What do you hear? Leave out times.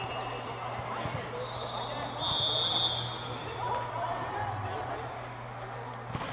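Volleyball game sounds: the ball smacked off players' hands and arms a number of times, with players calling out. A steady low hum runs underneath.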